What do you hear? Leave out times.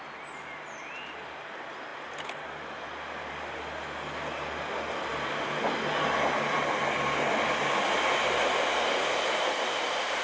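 Steam locomotive 60163 Tornado, a Peppercorn A1 Pacific, working hard with a heavy, dense exhaust over a steady low hum.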